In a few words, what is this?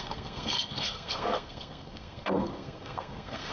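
mixing bowl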